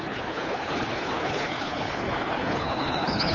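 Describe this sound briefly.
Street traffic: cars and a pickup truck driving past, a steady tyre and engine noise that grows slightly louder.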